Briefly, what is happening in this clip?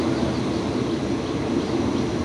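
A State Railway of Thailand diesel locomotive hauling a passenger train past.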